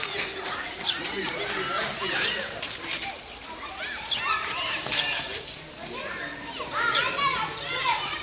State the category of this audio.
Soundscapes > Other